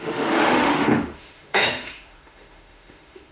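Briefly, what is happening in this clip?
Tableware handled while eating.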